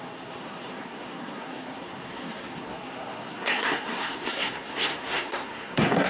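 A quiet stretch, then a handful of light clicks and knocks over about two and a half seconds, loudest near the end, as a plastic-capped grated Parmesan shaker can is closed and set down.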